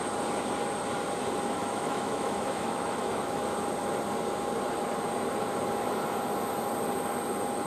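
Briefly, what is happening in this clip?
Steady jet-turbine whine from an airliner standing at the gate: a constant high tone over an even rushing noise that does not change.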